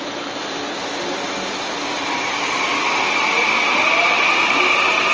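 Korail Class 311000 electric multiple unit pulling away from the platform: a traction-motor whine rises in pitch and grows louder from about one and a half seconds in as the train gathers speed.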